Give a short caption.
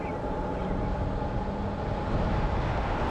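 Small birds chirping rapidly over low traffic noise.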